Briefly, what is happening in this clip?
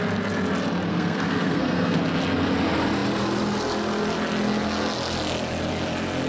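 A pack of hobby-class pickup race trucks running laps on an oval track. Several engines are heard at once, their pitches shifting up and down as the trucks accelerate and pass.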